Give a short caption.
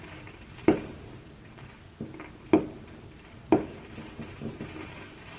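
Aerial fireworks bursting.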